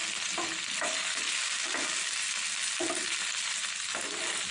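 Chopped onion and green beans sizzling in hot oil in a non-stick frying pan, being sautéed and stirred with a wooden spatula that scrapes across the pan about once a second.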